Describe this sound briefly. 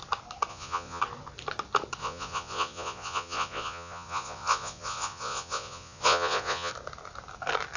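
Fast ASMR tapping of long fingernails on a translucent orange plastic eyeshadow palette case: a quick, irregular run of light plastic clicks, bunching into rapid flurries.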